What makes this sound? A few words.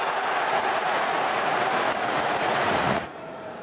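crowd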